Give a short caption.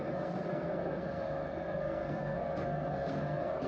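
Potter's wheel motor running at a steady speed, a constant hum with a steady whine, while wet clay turns on the wheel head under the potter's hands. Faint soft rubbing of the hands on the clay.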